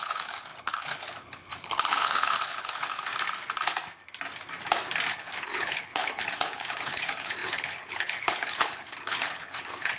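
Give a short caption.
Small plastic balls clattering and rattling through a Lego Great Ball Contraption ferris-wheel module in a dense, continuous run of clicks. It starts abruptly as a load of balls is poured in.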